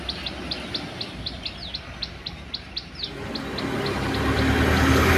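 A bird chirping rapidly, about four short high chirps a second, over the low hum of a distant dump truck engine. About three seconds in, the chirps fade and a louder dump truck engine comes in and grows steadily.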